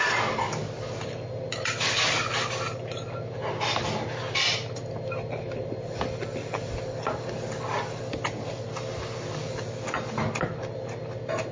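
Metal chopsticks clinking and scraping against bowls during eating, in scattered sharp clicks, over a faint steady hum.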